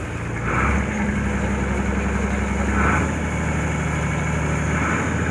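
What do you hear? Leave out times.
Tourist boat's engine running with a steady low drone.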